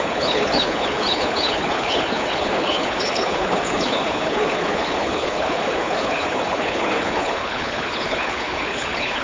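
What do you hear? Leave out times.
Shallow, rocky river flowing over stones: a steady rushing babble of water. Its level and tone change abruptly a few times.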